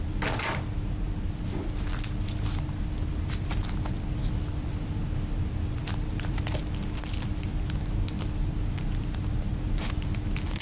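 Paper booklets and a cellophane-wrapped postcard set being handled on a table: light rustling and plastic crinkling, with louder crinkles about half a second in and again near the end.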